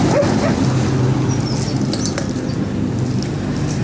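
A plastic bag rustling and crinkling as a puppy tugs and noses at it, with a brief sharp chirp about half a second in.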